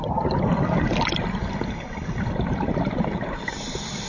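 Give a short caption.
Scuba regulator breathing from the diver carrying the camera, heard underwater.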